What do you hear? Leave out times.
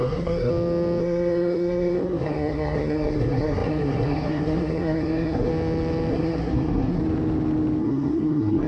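Sport motorcycle engine with an aftermarket exhaust pulling at steady revs on the move.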